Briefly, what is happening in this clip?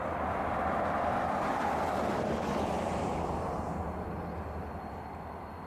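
EMD diesel freight locomotive approaching slowly across a steel truss bridge, its engine a low steady drone.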